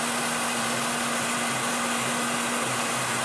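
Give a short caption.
Electric heat gun running at a steady pitch, its fan blowing with a motor hum, while it heats a rubber tie rod boot.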